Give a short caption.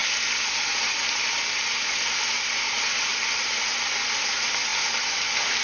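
Teriyaki-marinated chicken breasts sizzling on a hot cast-iron grill pan: a loud, steady frying hiss.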